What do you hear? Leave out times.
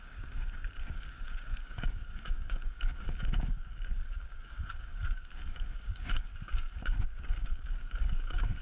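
Mountain bike descending a rocky dirt trail: wind buffeting the camera microphone, tyres rumbling and the bike rattling and knocking over rocks and roots, under a steady high buzz.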